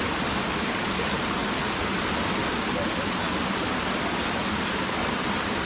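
Mountain stream water rushing and splashing over boulders in a small cascade, a steady, unbroken rush of falling water.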